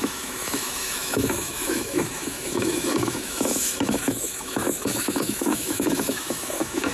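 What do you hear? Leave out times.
Garden pressure sprayer's water jet hissing and splattering onto the plastic inside a washing machine's detergent-drawer housing.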